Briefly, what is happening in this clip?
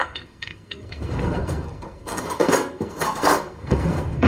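Dishes and pots clattering.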